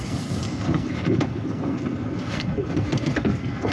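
Irregular knocks and clunks aboard a small fishing boat, several in a cluster near the end, over a steady low rumble of wind and water.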